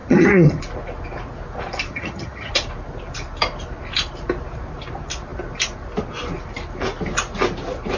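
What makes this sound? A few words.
slurping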